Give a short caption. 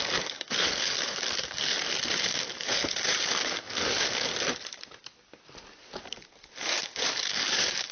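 Plastic cereal bag liner crinkling as it is handled and tipped.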